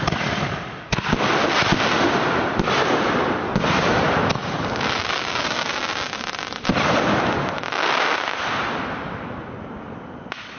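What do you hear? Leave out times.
Consumer firework cakes going off in two long volleys of rapid bangs and crackling.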